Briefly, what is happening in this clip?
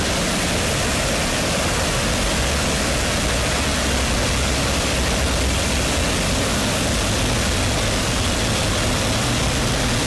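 Harsh noise wall: a static, unbroken wall of distorted noise at full loudness, spanning deep rumble to high hiss, with the low rumble wavering slightly underneath.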